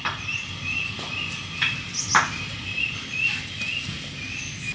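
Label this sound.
bird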